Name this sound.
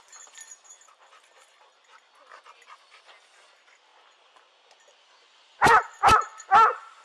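dog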